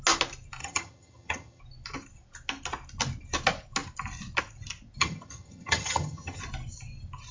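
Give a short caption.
Screwdriver work on an Oleo-Mac 937 chainsaw's plastic housing: irregular clicks and knocks of metal on plastic as a screw is turned into the anti-vibration damper.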